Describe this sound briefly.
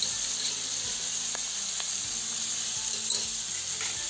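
Boiled mutton pieces sizzling in hot oil and masala in a metal kadai, just added to the tempering.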